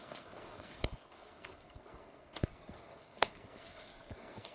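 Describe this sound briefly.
Footsteps through woodland undergrowth: irregular crunching and rustling of leaves and brush.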